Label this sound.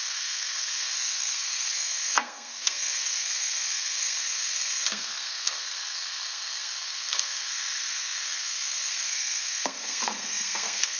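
bucket denester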